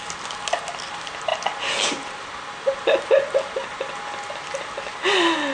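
Cats chewing and tugging fresh Swiss chard leaves: crisp leaf crunches and rustles, with a quick run of crunches about two and a half seconds in. Near the end there is a short falling voice-like tone.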